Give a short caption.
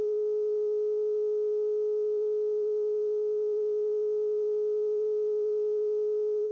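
Television broadcast test tone sent with colour bars while the station is off the air: one loud, steady, unbroken pitch with faint higher overtones.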